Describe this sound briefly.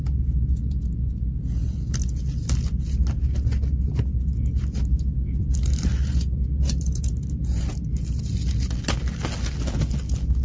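Clear plastic shrink-wrap on a tablet's box being cut with a blade and torn off, crinkling and rustling with scattered sharp clicks and crackles.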